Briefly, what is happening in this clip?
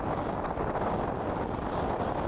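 Motorcycle riding along a road: a steady engine hum under wind rushing over the microphone.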